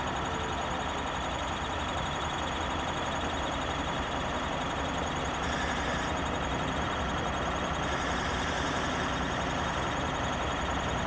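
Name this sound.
locomotive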